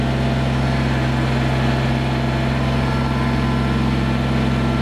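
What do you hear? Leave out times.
Kubota BX23S compact tractor's three-cylinder diesel running steadily while its backhoe digs the trench, with a fainter whine coming and going over the engine. The bucket scrapes and crunches through dirt and shale.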